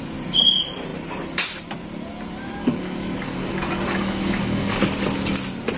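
Plastic wardrobe parts being handled and fitted together: scattered sharp knocks and clicks, with a brief high squeak early on. A low engine-like hum builds in the background from about halfway.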